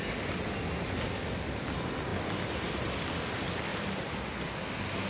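Ocean surf: a steady rush of waves breaking and foaming water washing up the sand.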